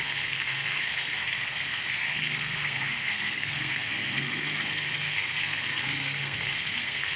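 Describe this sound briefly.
Patin (pangasius) fish heads frying in hot oil in a wok: a steady sizzling hiss as they fry to dry out.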